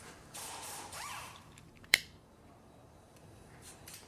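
Hose-fed air tool run in short bursts on the brake caliper's 17 mm slide pins, with a single sharp click about two seconds in.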